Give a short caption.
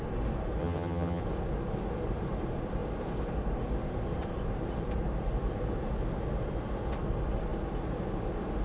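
Cabin noise inside a Boeing 747-400 taxiing after landing: a steady low rumble from the idling engines and the rolling airframe, with a few faint clicks.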